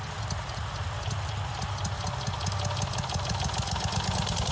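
Lawnmower engine starting and slowly spinning up, an even beat of strokes that speeds up and grows louder. The start is slow because of the extra inertia of the heavy blade, which carries welded cups loaded with a phone and rocks as a centrifuge rotor.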